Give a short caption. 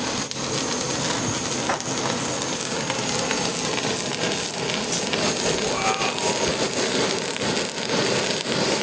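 Handheld gas torch hissing steadily as its flame sears the skin of a mackerel fillet, with small crackles from the searing skin.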